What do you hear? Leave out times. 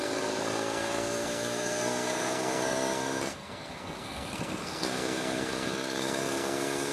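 Small vintage Piaggio two-stroke scooter engine running under way, its pitch climbing in long rising glides as it accelerates.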